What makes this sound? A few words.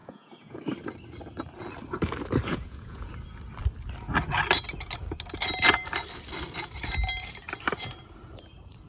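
transmission parts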